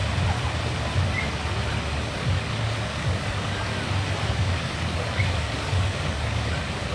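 Steady rush of water spilling over the rocks of a small waterfall. Short faint children's voices break in briefly, once right at the start and again near the end.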